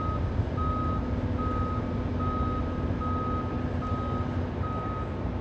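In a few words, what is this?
backup alarm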